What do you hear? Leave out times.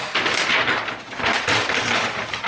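A paper setup sheet being peeled off a monitor screen and bundled up in the hands.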